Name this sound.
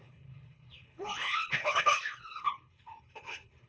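child laughter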